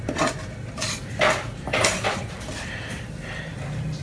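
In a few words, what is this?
spatula scraping pan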